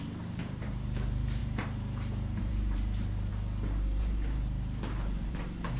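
Footsteps and scuffs on a rocky path, sharp irregular clicks about two a second over a steady loud low rumble.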